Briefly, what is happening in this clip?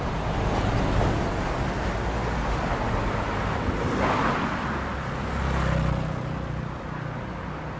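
Road traffic noise: a steady low rumble.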